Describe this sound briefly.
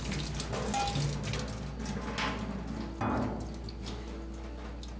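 Boiling water splashing and draining in a stainless steel sink as sliced fish-cake strips in a strainer are rinsed to wash off their frying oil.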